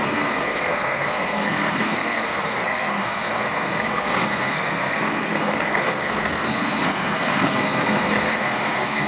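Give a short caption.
Handheld angle grinder with a polishing pad running steadily while it grinds a wet terrazzo floor: a steady high motor whine over the grinding noise.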